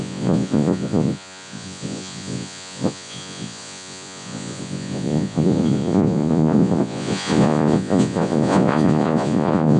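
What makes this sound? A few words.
wind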